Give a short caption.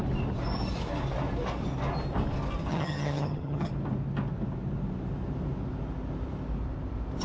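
Excavator's diesel engine running steadily under load, while the steel bucket scrapes and clanks over rocks and gravel. The clanking comes in spells.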